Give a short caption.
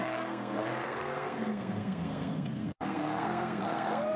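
Car doing donuts with its tyres screeching on the pavement and its engine revving up and down over and over.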